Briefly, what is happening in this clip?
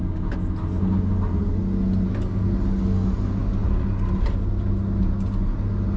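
Diesel engine and hydraulics of a John Deere knuckleboom log loader heard from inside its cab: a loud, steady low drone that swells now and then as the boom and grapple work. Scattered short knocks and clatter sound through it.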